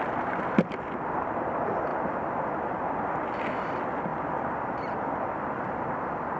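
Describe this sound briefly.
Steady, muffled running noise of kart engines idling while the karts stand queued, heard through the onboard camera's housing.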